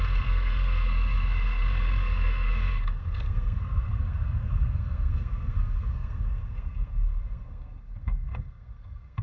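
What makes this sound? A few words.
engine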